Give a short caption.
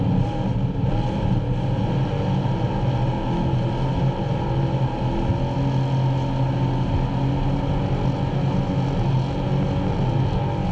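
Engines of a Skater 368 Supercat offshore racing catamaran running steadily at high speed, heard from inside its enclosed cockpit.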